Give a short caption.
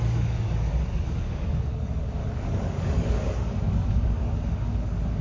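Volvo B9TL double-decker bus's six-cylinder diesel engine running as the bus drives, heard from inside the upper deck.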